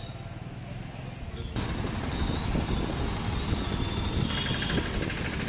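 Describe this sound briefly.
A steady low rumble.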